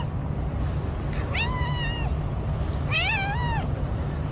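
Calico cat meowing: the tail of one meow at the start, then two drawn-out meows about a second and a half apart, the second wavering up and down in pitch. A steady low rumble runs underneath.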